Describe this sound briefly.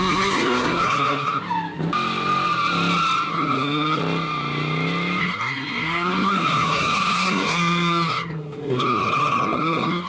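Ford Mustang convertible doing donuts: its rear tyres squeal in one steady high screech while the engine revs rise and fall over and over.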